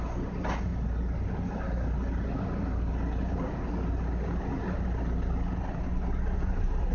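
SEPTA Market-Frankford Line subway car running, heard from inside the car: a steady low rumble, with a sharp knock about half a second in. It grows louder from about five and a half seconds in as the train picks up speed after leaving the station.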